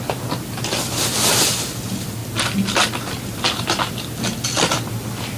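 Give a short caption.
Irregular light clicks and taps.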